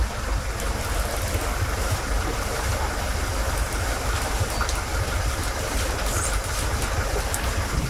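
Twin engines of a Jeanneau NC 37 motor yacht idling in a steady low rumble, dipping briefly near the end.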